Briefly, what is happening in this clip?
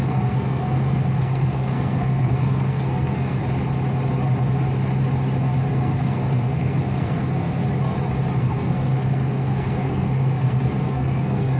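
Airliner's turbofan engines running at idle thrust while the jet taxis after landing, heard from inside the cabin beside the wing: a steady low hum over an even rushing noise.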